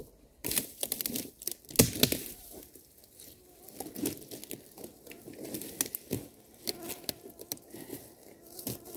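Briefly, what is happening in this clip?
Dry dead pine branches snapping, cracking and rustling as they are broken and pulled out of a pile by hand.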